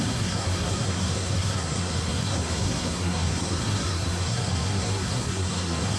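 Steady cockpit noise in an Airbus A320 flight simulator: a constant low rumble of simulated engines and airflow under an even hiss, unchanging throughout.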